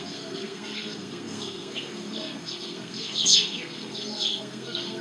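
Small birds chirping: many short, quick chirps falling in pitch, with a louder cluster about three and a half seconds in, over a faint steady low hum.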